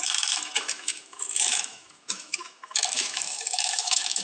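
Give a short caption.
Sped-up clicking and rattling of a small Phillips screwdriver backing out the screws on the bottom case of a Lenovo ThinkPad T530 laptop, with small screws clinking as they are set down on a wooden bench.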